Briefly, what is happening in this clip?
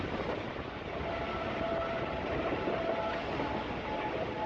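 Passenger train running at speed, heard from inside a coach at the window: a steady rush and rumble of wheels on rail with clickety-clack.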